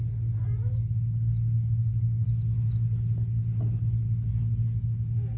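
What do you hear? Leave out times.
A steady low mechanical hum, with small birds chirping faintly and a few light clicks.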